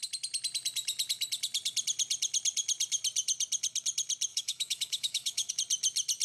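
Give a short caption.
Lovebird singing a long, rapid, high-pitched chattering trill.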